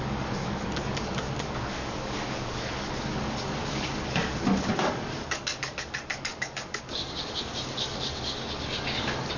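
Commercial kitchen noise: a steady roar of gas burners and extraction under the clatter of utensils and knife taps, with a quick run of rapid clicks about halfway through. Near the end a steady hiss joins in as a wok works over a high gas flame.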